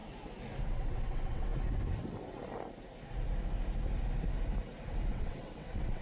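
Road traffic noise: a low rumble that swells and fades in several surges, with a faint hiss above it.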